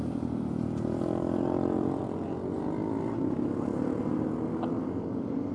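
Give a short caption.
Steady low rumble of diesel locomotives mixed with road traffic.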